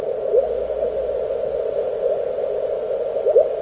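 Elecraft K1 transceiver's receiver audio while tuning across the 20-metre CW band: a steady hiss of band noise, with short whistles of signals gliding up or down in pitch as the dial turns past them, two close together near the end. The noise is low and few stations are heard.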